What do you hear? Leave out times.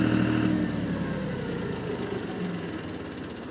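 John Deere 5055E tractor's three-cylinder diesel engine running steadily.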